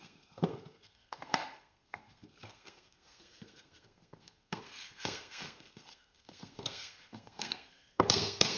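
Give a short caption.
Hammer blows on laminate flooring and timber while a plank is knocked tight against the wall.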